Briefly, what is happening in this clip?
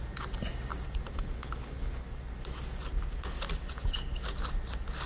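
Small irregular clicks and taps of hands handling a motorcycle's handlebar throttle housing and its rubber cable boot, over a faint steady hum.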